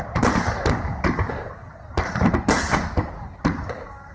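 Aerial fireworks shells bursting in a rapid string of loud bangs, about half a dozen over four seconds, with a low rumble carrying on between them.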